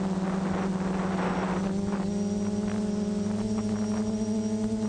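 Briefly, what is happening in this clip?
F330 quadcopter's brushless motors and propellers humming steadily, heard from the onboard camera.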